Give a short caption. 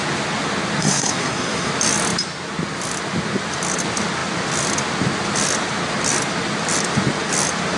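Hand ratchet wrench clicking in short bursts over and over on its return strokes, tightening the V-band clamp on a stainless turbo manifold and turbine housing.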